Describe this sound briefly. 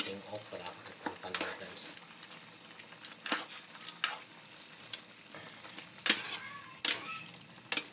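Vegetables simmering and sizzling in a sauce in a frying pan, with a metal spoon stirring and clinking against the pan.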